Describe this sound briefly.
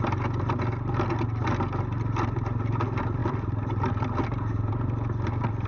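ATV engine running steadily at low speed down a rocky trail, with frequent short knocks and clatter as the machine rolls over loose rocks.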